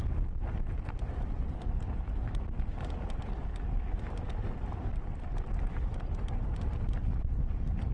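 Wind buffeting a microphone riding on a moving mountain bike, a steady heavy rumble, with frequent small clicks and rattles from the bike running over a rough track.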